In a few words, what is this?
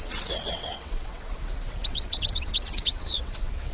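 songbirds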